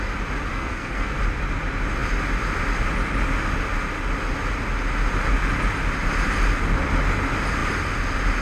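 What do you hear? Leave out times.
Riding noise of a Honda CBF500 motorcycle on the move.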